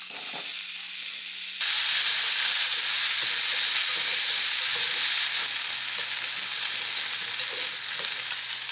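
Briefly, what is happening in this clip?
Diced onion, bell pepper and zucchini sizzling in hot oil in a nonstick pan, with short clicks and scrapes of stirring.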